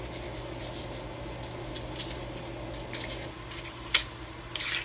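Cosmetic packaging handled by hand: a few soft clicks, one sharp click about four seconds in and a short crinkle of plastic as a liquid eyeliner comes out of its box. A steady low hum runs underneath.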